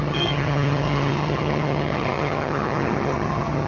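City street traffic noise: a motor vehicle's engine swells close by for about a second near the start, with a short high beep about half a second in, over the steady rush of traffic.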